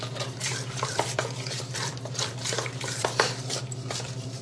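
A fork stirring a thick flour-and-yogurt batter in a stainless steel mixing bowl: irregular clinks and scrapes of metal against the bowl.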